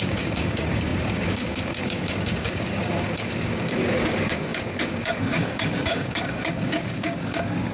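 Light metallic clinks of hand tools on a differential's pinion housing, then from about halfway sharp hammer strikes on the metal differential carrier, about three a second.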